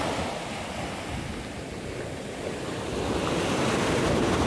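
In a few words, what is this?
ocean surf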